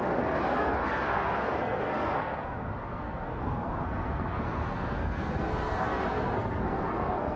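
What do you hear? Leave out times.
Steady motorway traffic: heavy goods lorries, vans and cars passing at speed, with diesel engines and tyre noise on the road surface. The noise rises and falls a little as vehicles come by.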